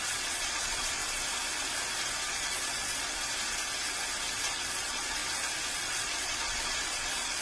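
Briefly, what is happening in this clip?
Heavy rain falling steadily: a dense, even hiss of drops with no let-up.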